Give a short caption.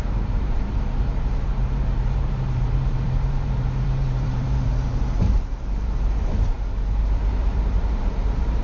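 Steady road and engine rumble inside a car's cabin at motorway speed, heaviest in the deep bass.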